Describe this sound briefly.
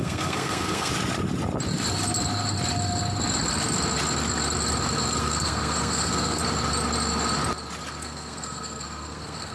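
Fishing boat's engine running with a steady drone.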